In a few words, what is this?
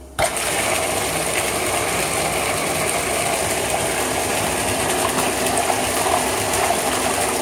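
whirlpool bath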